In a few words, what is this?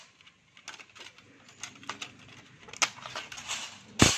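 transformer laminations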